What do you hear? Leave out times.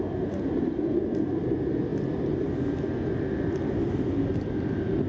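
A steady low rumble.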